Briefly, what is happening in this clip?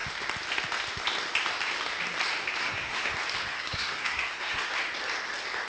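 Audience applauding.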